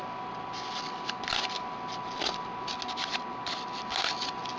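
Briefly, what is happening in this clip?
Threads being pulled into and out of the notches of a cardboard bracelet-braiding loom.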